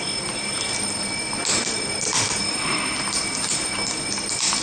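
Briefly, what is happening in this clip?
Irregular light clicks and taps from hands handling an opened tablet's metal back shell, circuit board and screen frame during disassembly, over a steady hiss and a faint high whine.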